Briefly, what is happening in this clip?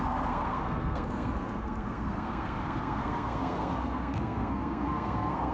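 Steady motor-vehicle noise with a deep rumble, swelling and easing slightly.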